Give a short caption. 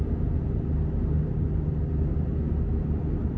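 Airbus A319 cabin noise: the steady, unchanging drone of the jet engines and rushing air, with a low hum holding level underneath.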